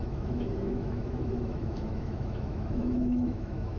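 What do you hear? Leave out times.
Combine running, heard from inside its cab as it drives slowly across the yard.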